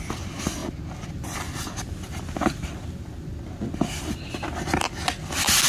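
Sheets of printed sublimation transfer paper being handled and slid into position on a table. Soft paper rustles and a few light taps, with a louder brief rustle near the end.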